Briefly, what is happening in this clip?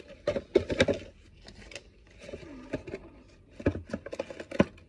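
Cardboard toy box being torn open by hand: a series of sharp cracks and rips of card.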